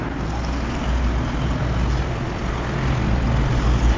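Manual toothbrush scrubbing teeth: a steady rough brushing noise over a low background rumble.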